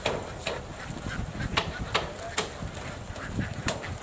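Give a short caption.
A large flock of domestic laying ducks quacking and chattering continuously.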